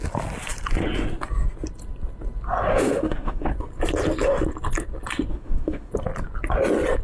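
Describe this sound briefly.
Close-miked eating of saucy noodles with chopsticks: strands slurped into the mouth and chewed, making a steady run of short mouth noises with louder slurps now and then.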